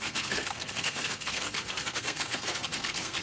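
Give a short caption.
Fast, continuous typing on a computer keyboard: a dense run of key clicks with no pauses.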